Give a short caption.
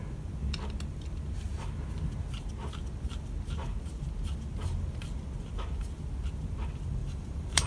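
Small metal clicks and light taps from a Gomexus power knob being handled on a Shimano spinning reel's handle arm while its retaining screw is turned with a screwdriver, as thin shim washers are test-fitted to take up play in the knob.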